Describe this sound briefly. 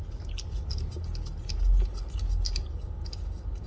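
Small scattered clicks and scratching of small tools and parts being handled during disassembly of a Bluetooth speaker.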